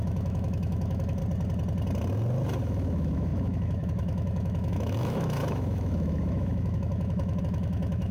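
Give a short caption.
2019 Harley-Davidson Fat Boy's Milwaukee-Eight 114 V-twin, breathing through a Two Brothers (TBR) 2-into-1 exhaust, being started: a brief crank.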